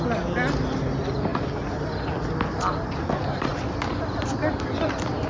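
Tennis ball being hit by rackets and bouncing on a hard court during a rally, heard as sharp knocks. The loudest two come close together a little past halfway, with fainter knocks around them, over background voices.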